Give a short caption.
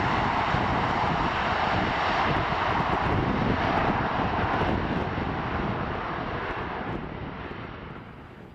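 Airbus A320-family jet airliner landing.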